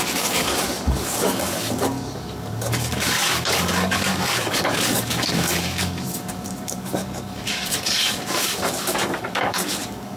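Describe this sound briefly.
Paper rustling and crinkling in irregular bursts, with a few sharper crackles, as a plant wrapped in kitchen paper and the packing papers are handled.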